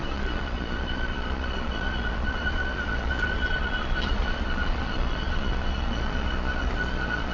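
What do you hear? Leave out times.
Electric multiple-unit train passing at low speed: a low rumble with a steady high-pitched whine, growing gradually louder.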